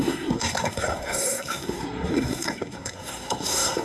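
Close-up chewing and mouth sounds of someone eating chicken biryani, with scattered sharp clicks.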